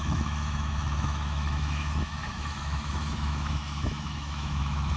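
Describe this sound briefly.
Kubota tractor's diesel engine running steadily under load, pulling a rotary tiller through dry soil.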